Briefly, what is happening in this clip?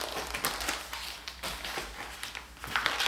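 Unpacking by hand: a plastic bag crinkling and parts being lifted out of foam packing in a cardboard box, with irregular rustles and a few light knocks.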